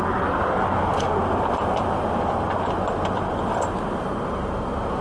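Small clicks and taps of gloved hands handling parts in an engine bay over a steady background hum. There is one sharp click about two seconds in and a few fainter ticks a second or two later.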